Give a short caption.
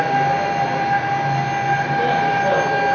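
Spindle of a small 5-axis CNC milling machine running with a steady whine while a fine engraving bit cuts into a wooden pipe bowl, with the scratchy noise of the cutting under it.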